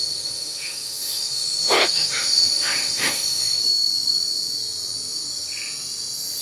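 Steady, high-pitched chorus of crickets and other night insects, with one short, louder sound about two seconds in.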